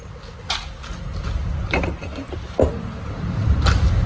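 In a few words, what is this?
hammer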